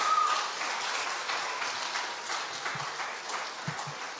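Congregation applauding, the clapping fading steadily away. A few low bumps come near the end.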